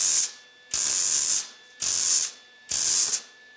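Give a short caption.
MIG welder stitch-welding a joint in steel exhaust tubing one dot at a time.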